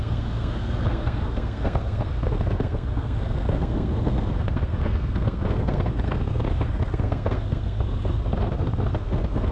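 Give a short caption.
Wind buffeting the microphone of a camera on a moving BMW R 1250 GS adventure motorcycle, a heavy low rumble, over the bike's boxer-twin engine running and its tyres rolling on a gravel track. The noise stays steady throughout.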